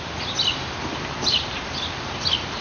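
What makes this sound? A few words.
bird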